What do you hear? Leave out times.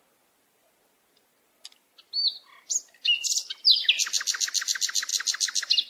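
Small bird chirping and trilling in short separate phrases, some as rapid repeated notes.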